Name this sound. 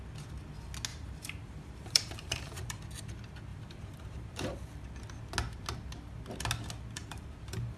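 drill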